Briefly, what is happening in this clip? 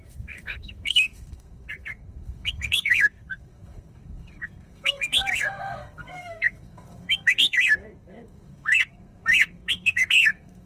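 A caged red-whiskered bulbul calling.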